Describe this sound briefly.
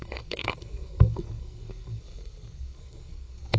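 Water sloshing and knocking against a camera held at and just under the water surface.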